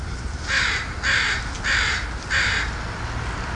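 A bird giving four loud calls in a row, evenly spaced, starting about half a second in.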